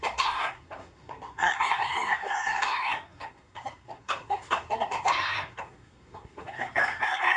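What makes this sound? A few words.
rooster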